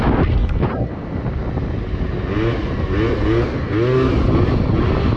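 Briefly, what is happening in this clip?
Yamaha Zuma scooter's two-stroke engine, fitted with a Malossi 70cc cast big-bore kit and a Malossi flip pipe, revving up and down over and over as the throttle is worked while riding. Its pitch rises and falls in quick repeated surges.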